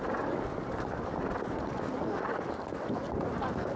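Hoofbeats of several ridden horses moving over a soft stubble field, a busy run of irregular thuds and knocks, with riders' voices in the background.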